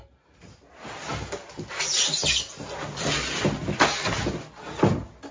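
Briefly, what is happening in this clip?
Cardboard box and packing being handled.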